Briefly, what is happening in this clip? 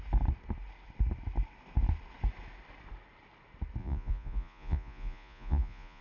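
Kayak running river rapids.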